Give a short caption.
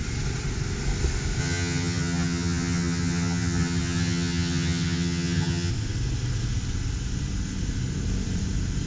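Jeep Wrangler JL Rubicon engine running steadily on a rock-crawling trail, the revs rising and falling a few times.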